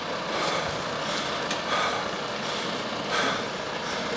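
A tow truck loaded with a minibus rolling slowly over asphalt as it is hauled by hand on a rope: a steady rumbling hiss with faint scuffs about once a second.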